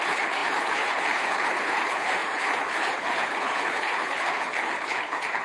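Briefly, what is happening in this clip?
Large audience applauding steadily.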